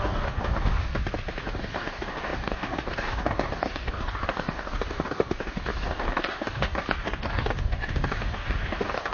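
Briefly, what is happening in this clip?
Skis scraping and chattering over hard, rutted spring snow while being towed uphill on a T-bar, a dense rapid crackle.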